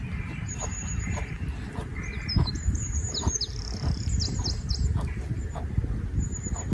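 Small birds chirping: short high notes and quick falling chirps, busiest in the middle, over a low steady rumble with a few soft knocks.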